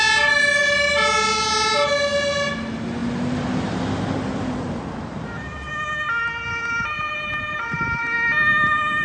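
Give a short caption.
Two-tone sirens (German Martinshorn) on Hamburg fire brigade emergency vehicles, the high and low notes alternating in even steps.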